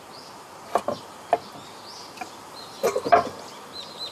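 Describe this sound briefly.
Kitchen knife slicing through a boiled bamboo shoot and knocking on a wooden cutting board.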